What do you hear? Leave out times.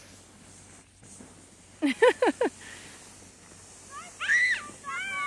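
Children's high-pitched shouts and squeals.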